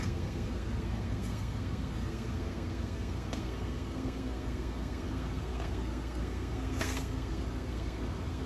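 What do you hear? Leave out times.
Steady roar of a high-pressure gas wok burner and kitchen extractor, with hot oil sizzling as battered fish deep-fries in the wok.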